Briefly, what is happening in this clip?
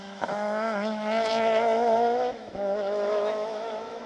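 Rally cars passing at speed, their engines revving hard and dropping back as the drivers change gear and lift.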